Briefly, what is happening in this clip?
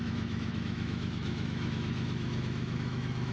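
A faint outdoor rumble of a truck passing on the road.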